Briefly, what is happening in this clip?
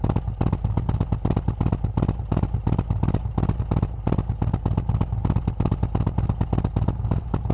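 Harley-Davidson Milwaukee-Eight V-twin, bored out with an S&S 124 kit, idling steadily through S&S MK45 4.5-inch slip-on mufflers with Cutlass end caps. Its even stream of exhaust pulses does not rise or fall.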